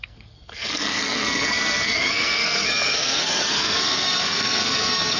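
Power drill starts about half a second in and spins the shaft of an old generator, its motor whine stepping up in pitch twice as it speeds up.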